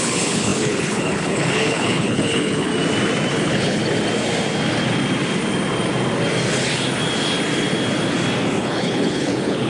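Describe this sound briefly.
Steady, loud engine noise with a thin high whine that wavers slightly in pitch above it.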